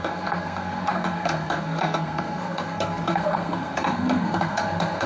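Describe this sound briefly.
Wooden spatula knocking and scraping against a coated saucepan as sausage pieces are stirred.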